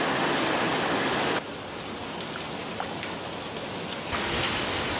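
Rain falling, an even hiss. About one and a half seconds in it drops to a lighter patter with a few separate drops, then grows heavier again near the end.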